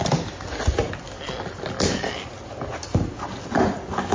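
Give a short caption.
Cardboard shipping box being opened and its contents handled: soft rustling with scattered sharp knocks and clicks.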